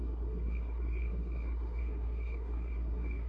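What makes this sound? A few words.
hum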